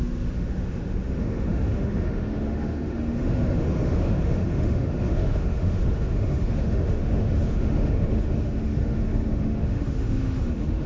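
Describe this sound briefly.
Yamaha R3's 321 cc parallel-twin engine running hard at high revs. Its pitch rises and falls several times with throttle and gear changes, under heavy wind rush on the microphone.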